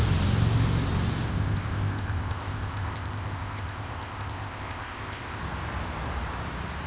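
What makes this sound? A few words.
car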